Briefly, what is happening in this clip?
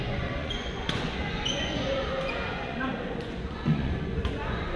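Badminton play in a reverberant sports hall: repeated sharp racket hits on shuttlecocks and short sneaker squeaks on the court floor, over constant background chatter from players on the other courts.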